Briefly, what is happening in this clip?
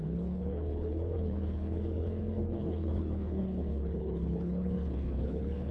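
Polaris RZR side-by-side's engine running at low revs as it crawls along a rutted trail.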